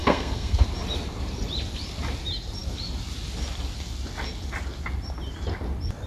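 Outdoor ambience of small birds giving short high chirps, a few at a time, over a faint low rumble. There is a brief thump about half a second in.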